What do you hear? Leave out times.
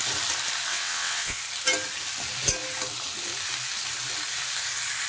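Cubed vegetables sizzling in hot mustard oil in a metal kadai while a metal spatula scrapes and clinks against the pan as they are stirred.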